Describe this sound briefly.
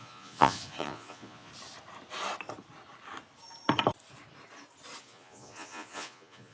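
Light knocks and clicks of pine pieces and marking tools handled on a workbench.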